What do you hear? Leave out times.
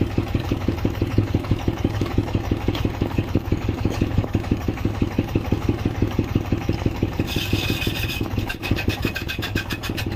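A lathe's drive engine runs with a steady rhythmic beat.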